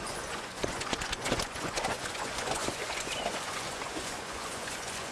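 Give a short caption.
Shallow creek running over rocks, a steady hiss of moving water, with scattered short clicks and knocks.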